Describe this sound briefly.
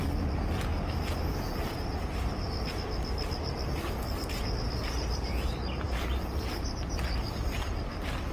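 Insects chirping in repeated pulses, high-pitched, over a steady low rumble, with scattered light clicks.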